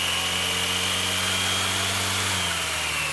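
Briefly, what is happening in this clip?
Honda FES 125 scooter engine running with its belt-drive cover off, the pulleys spinning in the open. It revs up with a rising whine, holds.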